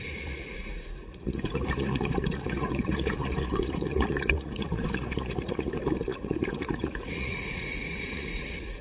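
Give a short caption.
Scuba diver breathing underwater through a regulator: a high hiss on each inhalation alternates with a longer burst of exhaled bubbles, about five slow breaths.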